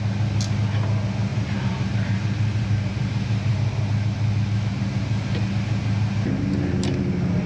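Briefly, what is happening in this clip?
A steady, loud low machine hum.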